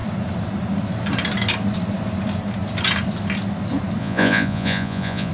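Scattered metallic clicks and clinks of an HP ProDesk 400 G4 MT's sheet-metal chassis and drive cage being handled, the loudest a bit under four and a half seconds in, over a steady low hum.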